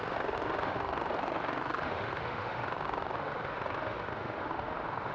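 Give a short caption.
Helibras HM-1 Panthera twin-turbine military helicopter hovering low, its main rotor, fenestron tail and turbines running loud and steady with a constant whine.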